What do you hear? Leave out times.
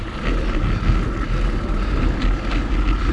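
Mountain bike riding on dirt singletrack: wind buffeting the action-camera microphone over the rattle and crunch of the bike and its tyres.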